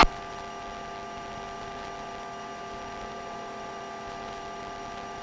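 A police radio transmission cuts off abruptly a moment in, leaving near silence with only a faint steady electrical hum.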